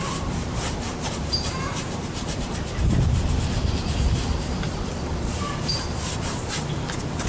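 Large round paintbrush scrubbing paint across a stretched canvas in quick, uneven strokes, about two or three short swishes a second. A low rumble swells about three seconds in.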